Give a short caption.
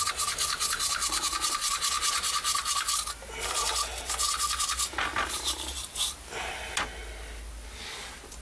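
Carbon soot being scraped off a Toyota Avensis D-4D diesel's EGR valve with a small hand tool, in rapid repeated rasping strokes.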